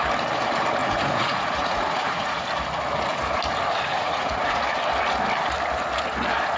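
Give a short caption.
Spaghetti frying in oil and sauce in a nonstick wok, tossed with silicone tongs: a steady sizzle with small clicks and scrapes of the tongs against the pan.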